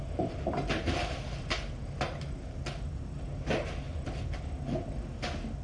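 Scattered rustles and light taps from kittens being played with using a wand toy, about half a dozen short strokes over a steady low room hum.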